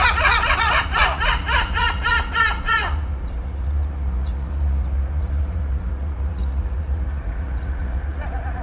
from/behind window, Novigrad, Croatia - early morning preachers
7 September 2012, 06:22